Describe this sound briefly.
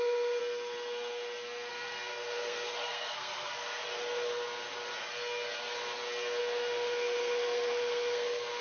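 Vacuum cleaner running steadily: a constant motor whine over rushing air, swelling and dipping a little in loudness.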